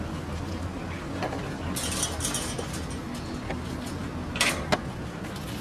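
Dogs scuffling in play, with a burst of light metallic jingling about one and a half seconds in and two sharp clicks near the end.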